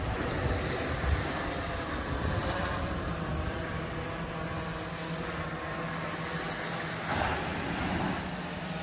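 Quadcopter fishing drone flying overhead, its propellers giving a steady multi-tone hum that shifts in pitch near the end as it changes speed, over breaking surf.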